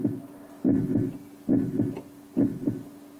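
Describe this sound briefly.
Slow, steady heartbeat.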